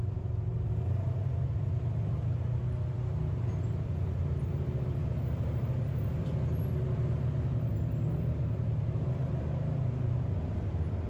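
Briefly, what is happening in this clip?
Side-by-side UTV engine running steadily, heard from on board.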